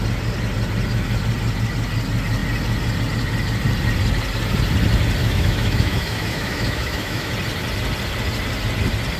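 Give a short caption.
1953 Ford F-100's flathead V8 idling steadily, heard with the hood up, with a faint steady high whine above the engine hum.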